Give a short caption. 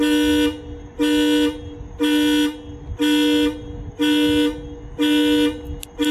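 Hella Supertone twin horns, low and high tone together, honking in the repeating panic-alarm pattern.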